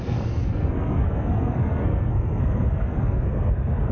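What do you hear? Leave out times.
Steady low rumble of road and traffic noise, with wind on the microphone of a car-roof-mounted 360 camera, as the car drives through city streets.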